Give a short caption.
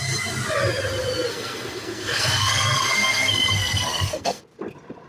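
Electric hand drill boring into the edge of a wooden door with a long bit, for the lock. The motor runs with a high whine that wavers in pitch as the bit cuts.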